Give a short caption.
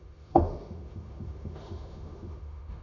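Kitchen handling sounds: light scraping and four sharp knocks from a utensil and a mixing bowl of pancake batter being handled.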